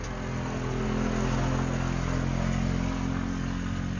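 A motor vehicle engine passing by, growing louder to a peak about two seconds in, then easing off slightly.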